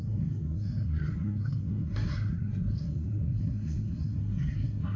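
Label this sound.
forest ambience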